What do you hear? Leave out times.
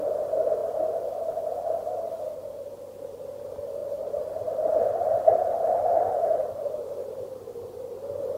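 A soft, hollow sustained tone that swells and fades in three slow waves.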